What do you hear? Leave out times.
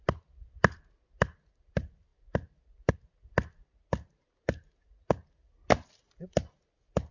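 Wooden baton striking the top of a wooden stake, hammering it into the ground.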